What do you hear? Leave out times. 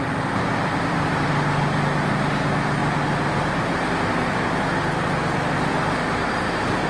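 Steady vehicle engine and road noise.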